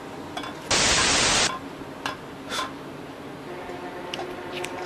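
A sudden burst of loud static hiss, a bit under a second long, that starts and cuts off abruptly about a second in. A few faint clicks and low room tone follow.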